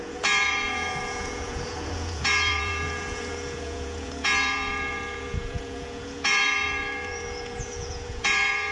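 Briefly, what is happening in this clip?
Church bell tuned to G sharp, tolled by its hammer to strike the hour.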